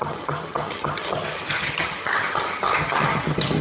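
A small audience clapping: a few separate hand claps at first, about four a second, growing into fuller applause in the middle, then thinning out.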